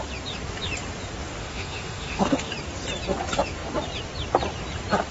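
Chickens clucking and peeping faintly, with many short, falling peeps scattered through.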